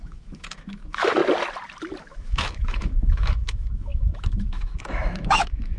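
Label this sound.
water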